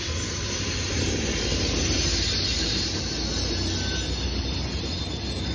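CSX freight train's coal hopper cars rolling past close by: a steady low rumble and rail noise from the wheels, with a MARC diesel locomotive running on the next track.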